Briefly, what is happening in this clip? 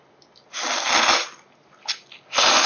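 Noodle eating.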